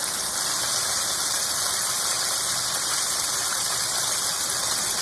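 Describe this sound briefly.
Chicken pieces deep-frying in hot oil in a pan: a steady sizzle and crackle of bubbling oil. A few brief low thumps cut through it.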